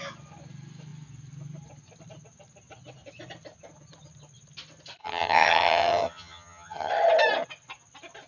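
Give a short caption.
Pakhoy roosters crowing.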